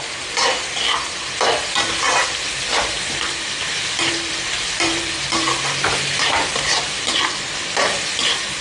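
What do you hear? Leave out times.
A flat metal spatula scraping and clanking against a metal kadai as diced carrots, onion, beans and peas are stir-fried, over a steady sizzle.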